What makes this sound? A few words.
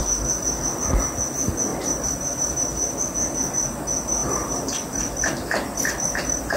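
cricket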